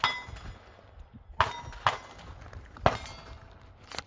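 Glock pistol shots fired in quick pairs, about half a second apart within each pair. Each sharp crack has a short ringing tail.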